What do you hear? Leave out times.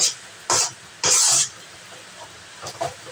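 A metal spatula scraping and scooping thick, sticky biko rice cake out of a metal wok in a series of short scrapes.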